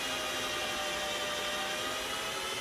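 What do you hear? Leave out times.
Wesco WS2502K2 12 V cordless drill/driver, its brushed four-pole motor whining as it drives a hex-head screw through a socket into wood without a pilot hole. It runs briefly, stops.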